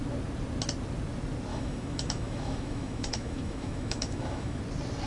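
Computer mouse buttons clicking, about six short clicks, several in quick pairs, spread through the few seconds over a steady faint background hum.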